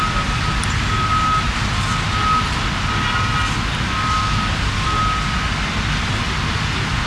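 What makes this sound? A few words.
reversing alarm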